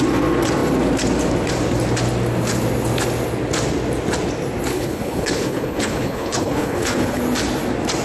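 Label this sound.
footsteps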